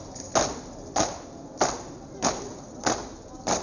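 A steady marching beat of sharp, even thuds, about three every two seconds.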